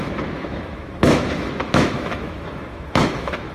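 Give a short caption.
Aerial fireworks shells going off in a rapid series of sharp bangs.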